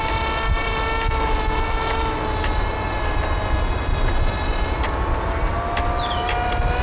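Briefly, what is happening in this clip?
Model plane's motor and propeller buzzing overhead, a thin whine that keeps drifting up and down in pitch as the throttle changes and the plane passes.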